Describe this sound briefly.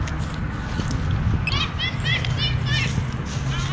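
Birds calling.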